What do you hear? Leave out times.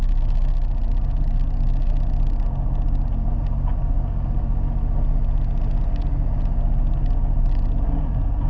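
Sea-Doo GTI 130 personal watercraft's three-cylinder four-stroke Rotax engine running steadily at low speed, a constant low engine hum with water noise over it.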